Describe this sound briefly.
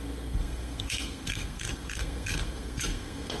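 Scroll wheel of an opened Logitech MX Master mouse flicked by finger.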